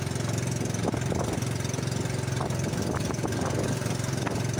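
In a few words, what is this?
boat engine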